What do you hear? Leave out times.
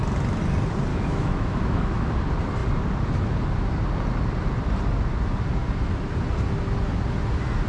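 Steady city street traffic noise: cars and other road vehicles running along a busy road.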